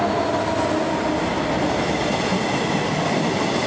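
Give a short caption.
A diesel-hauled container freight train passes close by at speed.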